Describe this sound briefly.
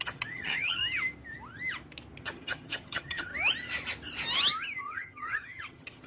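Indian ringneck parakeets chirping and squawking: runs of short, quick rising and falling calls, with many sharp clicks between them.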